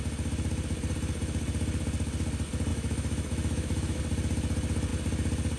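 Honda S65's small single-cylinder four-stroke engine idling steadily, with an even, fast low pulse.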